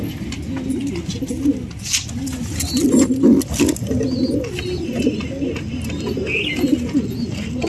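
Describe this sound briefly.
Domestic pigeons cooing continuously, low warbling coos running into one another, with a few sharp knocks along the way.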